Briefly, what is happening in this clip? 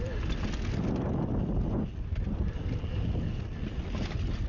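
Mountain bike riding fast down a dirt trail: wind rushing over the microphone, tyres rolling on packed dirt and gravel, and the bike rattling and knocking over bumps.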